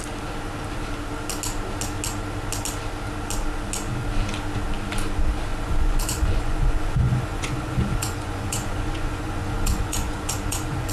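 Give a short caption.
Scattered, irregular clicks of a computer mouse and keyboard over a faint steady electrical hum.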